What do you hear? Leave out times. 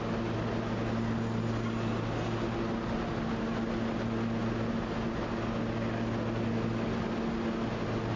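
New York City subway train standing at a station platform, giving a steady hum with several constant low tones over a continuous rumble.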